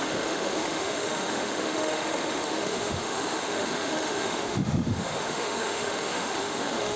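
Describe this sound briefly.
Handheld hair dryer blowing steadily at close range while hair is dried over a round brush, with a few brief low thumps along the way.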